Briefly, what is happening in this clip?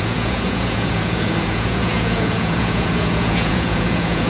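A steady low mechanical hum with a constant rushing noise over it, unchanging throughout.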